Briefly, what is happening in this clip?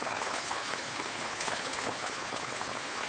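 Heavy rain pattering steadily on a tarp shelter: a dense, unbroken hiss of drops with many small taps.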